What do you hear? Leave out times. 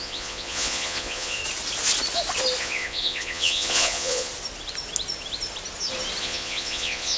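Small birds chirping and trilling in the reeds.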